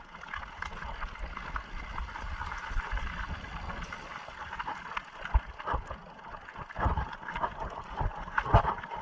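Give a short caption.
Mountain bike riding over rough ground: a steady rolling noise with frequent knocks, rattles and low thumps from the bumps.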